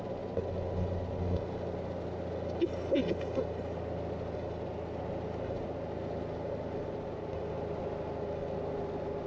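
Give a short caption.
Interior sound of an Infiniti G35's 3.5-litre V6 with a straight-piped 3-inch exhaust, no catalytic converters and a single Magnaflow muffler.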